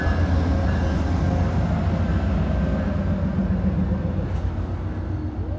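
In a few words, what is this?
passenger train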